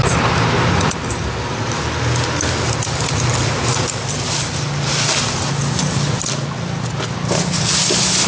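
Garden scissors snipping through yam bean (jicama) vine stems: several sharp snips a second or more apart, over a low steady hum. Near the end, a rush of leaf rustling.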